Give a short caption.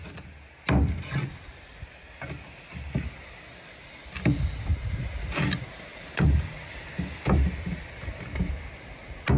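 A cleaver chopping through small game birds on a plastic cutting board set on a truck tailgate.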